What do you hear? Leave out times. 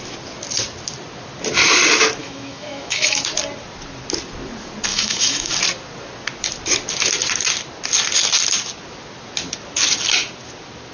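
Aluminium foil crinkling and small kit items rustling in short bursts as they are handled over a metal Altoids tin, with a few sharp clicks between them.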